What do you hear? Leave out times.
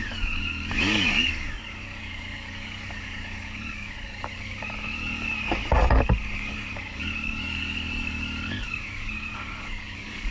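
Triumph Tiger 800 XC's three-cylinder engine running at low speed, its revs rising and falling with the throttle.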